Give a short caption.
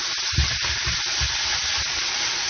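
Minced meat with grated onion and carrot sizzling steadily in oil in a frying pan.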